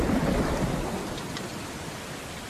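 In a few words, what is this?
thunderstorm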